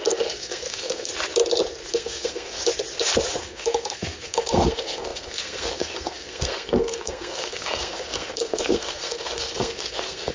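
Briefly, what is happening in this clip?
Irregular small clicks, scrapes and rustling from the parts of a disassembled alternator being handled and worked on.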